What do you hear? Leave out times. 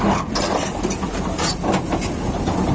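Heavy diesel engine running steadily with a low rumble.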